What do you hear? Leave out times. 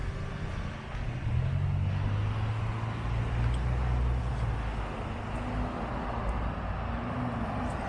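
Cars passing on a city street: engine hum and tyre noise swell and fade. The loudest pass.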